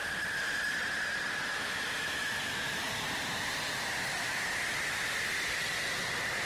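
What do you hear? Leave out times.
F-16 fighter jet's engine running on the ramp: a steady turbine whine over a hiss.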